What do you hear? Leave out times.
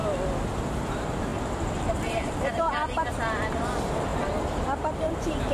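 Steady low road-traffic rumble of a city street, with bits of nearby women's conversation over it.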